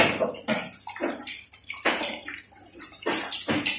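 Chicken pieces deep-frying in hot oil in a pot: a steady sizzle broken by irregular loud crackles and pops of spattering oil.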